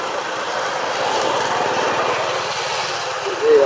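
Steady outdoor background noise, with a person's voice briefly near the end.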